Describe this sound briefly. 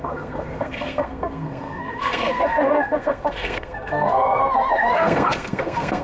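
A flock of hens and roosters clucking, in many short overlapping calls.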